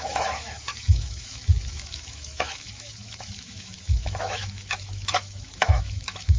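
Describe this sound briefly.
Shredded vegetables hitting hot oil in a frying pan and sizzling loudly.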